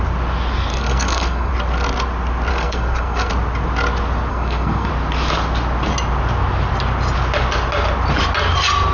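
Small steel layout tools, a steel rule and a scriber, handled against a steel flat bar clamped in a vise: scattered light metal clicks, taps and scrapes while a hole position is marked out. The clicks grow louder and busier near the end, with one brief ring.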